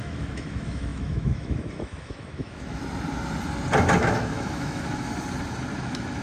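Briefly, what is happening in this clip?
Heavy diesel machinery running steadily, with three loud knocks.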